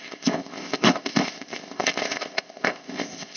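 Clear plastic packaging crinkling and crackling as it is pulled and torn open by hand, with one sharp, loud crack about a second in.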